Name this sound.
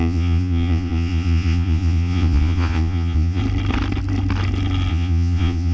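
vehicle engine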